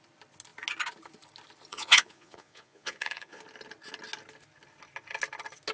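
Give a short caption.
Metal parts of a 1957 Helo Leuchten steel task lamp clinking and rattling as it is taken apart by hand, with screws and fittings unscrewed and handled.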